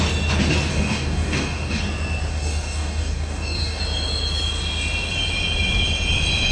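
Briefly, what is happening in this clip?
Loaded flatcars of a Norfolk Southern mixed freight train rolling past with a steady low rumble.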